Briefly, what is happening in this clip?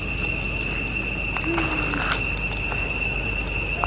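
Steady, high-pitched insect drone of unchanging pitch, as from crickets or cicadas. A few brief faint noises break through it.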